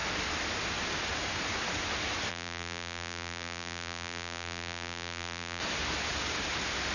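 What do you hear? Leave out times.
Heavy rain pouring down in a big rainstorm, a steady, even hiss.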